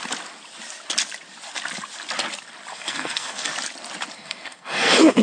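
Boots crunching and cracking thin, already-broken ice over slushy water, in short scattered crackles with faint sloshing. About four and a half seconds in, a loud short shout.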